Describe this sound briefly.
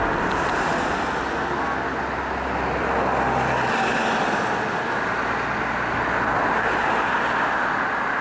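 Road traffic: vehicles passing one after another.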